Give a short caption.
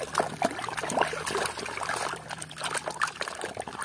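A plastic toy being swished by hand in a plastic tub of muddy, foamy water: continuous irregular splashing and sloshing.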